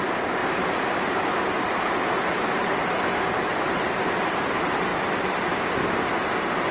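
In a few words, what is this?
traffic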